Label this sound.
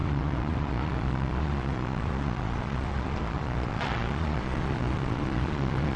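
traffic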